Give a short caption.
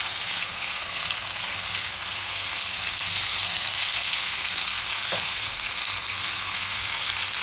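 Chunks of meat with onion and garlic sizzling in a nonstick frying pan.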